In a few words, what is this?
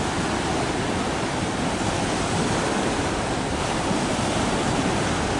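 wind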